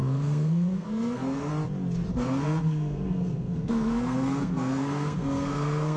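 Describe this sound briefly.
Mercedes-Benz C280 (W202) engine heard from inside the stripped-out cabin, running with no exhaust piping behind the catalytic converter.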